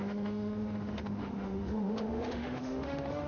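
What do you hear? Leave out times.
Ferrari F430's V8 engine revving up and dropping back again and again as the car accelerates and slows, its pitch climbing and falling several times.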